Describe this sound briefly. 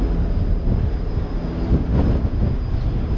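City street traffic: a heavy vehicle's engine runs with a steady low rumble throughout.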